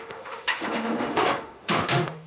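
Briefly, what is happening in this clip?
Front panel of an LG front-loading washing machine, door still attached, being lifted off the cabinet and set down: several bouts of knocking and rubbing as the panel is handled.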